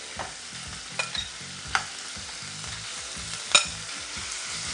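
Thin-sliced marinated beef sizzling in a nonstick frying pan as it is stirred with metal tongs, with a few sharp clicks of the tongs, the loudest a little before four seconds in.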